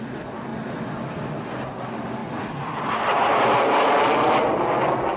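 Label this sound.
fighter jet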